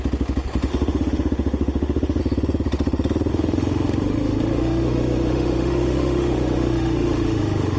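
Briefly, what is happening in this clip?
ATV engine running under way.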